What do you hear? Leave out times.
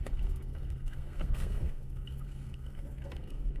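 Jeep Wrangler driving off-road, its engine note dipping and rising several times with the throttle, over a heavy low rumble with frequent knocks and rattles.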